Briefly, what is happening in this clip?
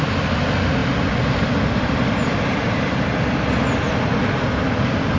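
Steady rumble and water rush of a passing coastal container ship, from its eight-cylinder MaK 8L40/54 diesel and its bow wave, growing slightly louder as the ship draws level.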